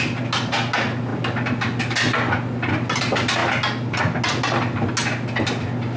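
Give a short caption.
LG Mega Capacity clothes dryer running with a steady low hum.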